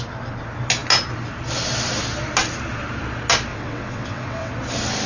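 Sharp small metal clicks and taps as a GMC Yukon key lock cylinder is handled and worked with small hand tools, five separate clicks, with two soft hisses between them.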